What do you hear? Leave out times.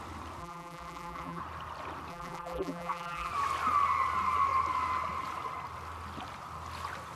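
Killer whale calls picked up underwater on hydrophones.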